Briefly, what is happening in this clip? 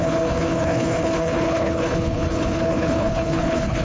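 Claas Jaguar 890 self-propelled forage harvester chopping maize, its engine and chopping drum running under load as one steady machine din with a constant whine over it. A tractor pulling the trailer alongside runs in the mix.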